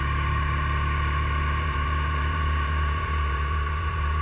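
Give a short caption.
Honda Transalp 650's V-twin engine running steadily on the move.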